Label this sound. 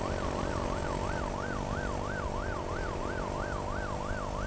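siren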